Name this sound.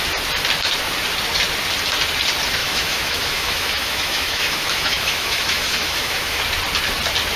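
rain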